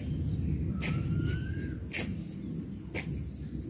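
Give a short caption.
Garden hoe chopping into soil and weeds.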